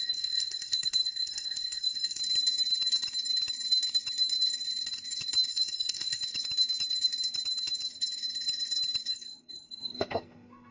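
Hand-held brass puja bell rung rapidly and continuously for evening prayer: a steady, loud, high ringing for about ten seconds that then stops, followed by a single knock.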